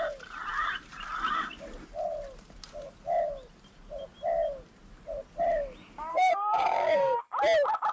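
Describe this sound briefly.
Green pigeons (punai) calling.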